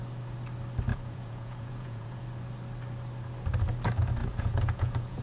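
Typing on a computer keyboard: a single key click a little under a second in, then a quick run of key clicks from about three and a half seconds in. A steady low hum runs underneath.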